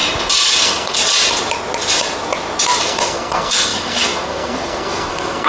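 Flour being tipped and scraped from a small bowl into a stainless steel mixing bowl: several short soft swishes as it slides out, with light knocks and clinks of the bowls between them, and a louder swish near the end.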